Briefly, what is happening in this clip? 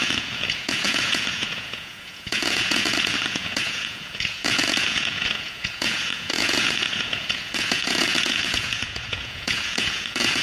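Professional fireworks display.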